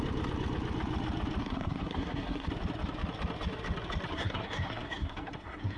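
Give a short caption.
Diesel engine of a two-wheel hand tractor running with a steady rapid chugging beat.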